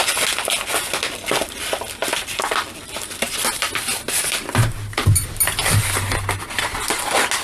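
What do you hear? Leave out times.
A brown paper bag being opened and rummaged through, the paper rustling and crinkling, with many sharp clicks and taps from the small bagged plastic parts inside.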